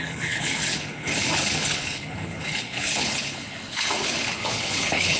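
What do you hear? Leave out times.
Mack side-loader garbage truck approaching and pulling up to the curb, its engine getting louder as it nears.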